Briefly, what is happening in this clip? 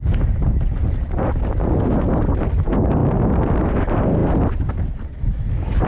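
Wind buffeting a helmet-mounted action camera's microphone over the rumble and rattle of a mountain bike's tyres on a dirt and rock downhill trail, rising and falling with speed.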